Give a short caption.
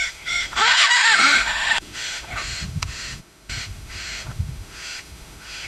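Blue-and-yellow macaw squawking.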